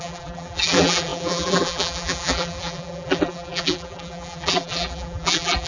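Garden spade scraping into loose soil and scooping it back into a trench over buried boards, a series of short scrapes and sharp clicks, the loudest scrape about half a second in.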